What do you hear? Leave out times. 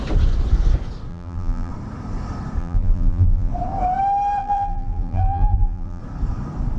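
GWR steam trains on the move: the clatter of wheels on rail and a working steam locomotive, heard from a moving train.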